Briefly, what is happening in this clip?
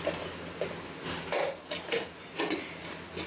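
Irregular plastic clicks and knocks of a hand-held vegetable chopper being handled and fitted together, some sharp hard taps among them.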